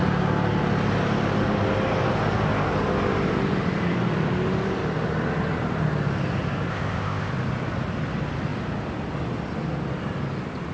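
Steady rumble of motor traffic, with a low engine hum that slowly fades.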